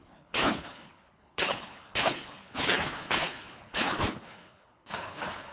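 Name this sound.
gunshot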